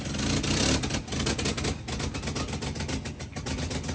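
1952 Chevrolet truck's inline-six engine running with a rapid, even beat, loudest and fastest about a second in, then settling to a steady run.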